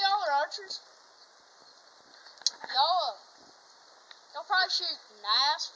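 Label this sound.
child speech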